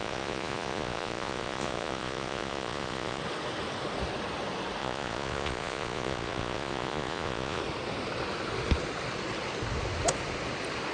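Small rocky mountain stream running over stones and a low cascade, a steady rush of water. Two short sharp clicks sound near the end.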